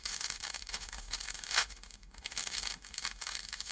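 Plastic packet of nail transfer foil crinkling and tearing as it is handled and opened by gloved hands, a dense run of crackles with one sharp snap a little under two seconds in.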